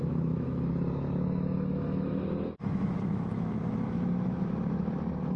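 Motorcycle engine running steadily, heard from on board the bike while riding. The sound drops out briefly about two and a half seconds in.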